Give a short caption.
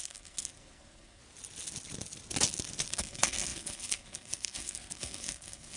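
Gold leaf booklet handled close to the microphone: tissue interleaves and thin gold sheets rustle and tear as they are peeled, with a few sharp clicks.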